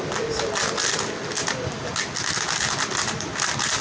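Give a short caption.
MF3RS stickerless 3x3 speed cube being turned fast through a solve: rapid bursts of plastic clicking and clattering with short pauses between them.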